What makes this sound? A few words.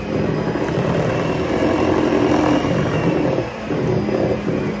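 hand mixer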